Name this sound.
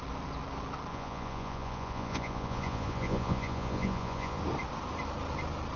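car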